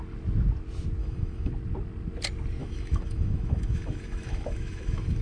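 Wind buffeting the microphone and water slapping against the hull of a small fiberglass boat, under a steady low hum, with one sharp click about two and a half seconds in.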